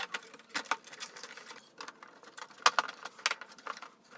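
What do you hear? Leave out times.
Hand work on 3D-printed plastic plane parts and small tools.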